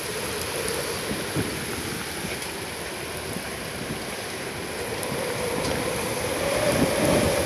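Heavy rain pouring down onto a wooden deck and open water, a dense, steady hiss.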